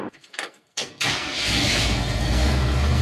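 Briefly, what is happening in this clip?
A loud scuffling noise and a few clicks.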